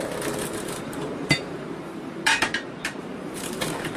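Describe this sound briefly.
Steel tyre levers clinking and scraping against a steel car wheel rim while the tyre bead is levered over the rim.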